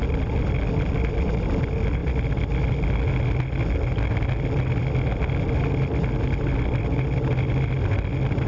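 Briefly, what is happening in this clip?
Skateboard's large urethane wheels rolling fast over rough asphalt: a loud, steady road rumble.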